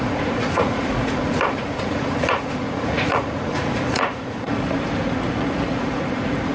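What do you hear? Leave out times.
Knife chopping food on a cutting board.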